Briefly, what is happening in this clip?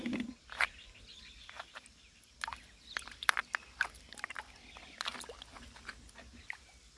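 Hand-fishing in shallow water and mud: scattered small clicks and knocks.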